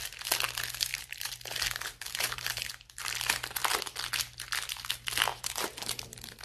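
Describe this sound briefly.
Clear plastic wrap around a stack of trading cards being picked at and pulled open by hand, a continuous crinkling crackle.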